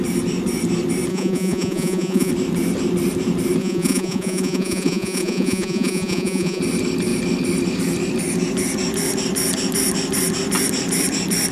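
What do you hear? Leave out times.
Stuart 10V model vertical steam engine running smoothly on compressed air at very low pressure, its exhaust puffing in a fast, even beat.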